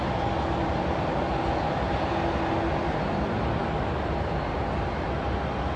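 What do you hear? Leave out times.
Steady roar of airport and road traffic: jets on the ramp and passing vehicles, with a faint steady whine.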